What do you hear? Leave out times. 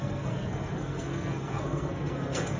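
Steady low machinery hum.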